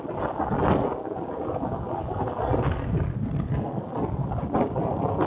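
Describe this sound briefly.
Wind buffeting the microphone of a camera on a moving vehicle: a loud, continuous rumbling roar with irregular gusty surges.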